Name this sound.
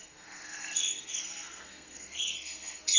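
parakeet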